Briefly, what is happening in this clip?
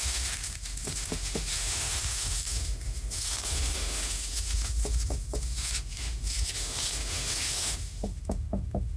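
Fingers knocking and flicking on watermelons to test their ripeness.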